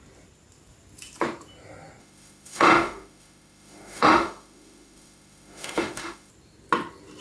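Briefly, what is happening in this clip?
Cleaver chopping boiled cow skin (ponmo) on a plastic cutting board.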